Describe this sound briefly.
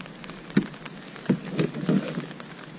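Light rain.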